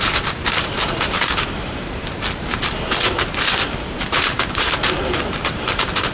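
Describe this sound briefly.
MoYu AoFu WRM 7x7 plastic speedcube being turned quickly by hand: a fast, irregular run of light clicks and clacks as its layers snap round, with a few louder clacks between.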